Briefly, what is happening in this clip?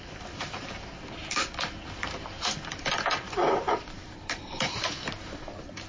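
Scattered light clicks and taps of chopsticks and plastic takeaway food containers as several people start a meal at a table.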